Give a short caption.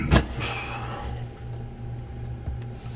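Cardboard shipping case being opened and handled by hand: scattered scrapes and knocks of cardboard.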